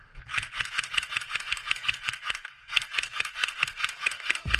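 Airsoft rifle firing on full auto: two long bursts of rapid, evenly spaced shots, about eight a second, with a short break about three seconds in.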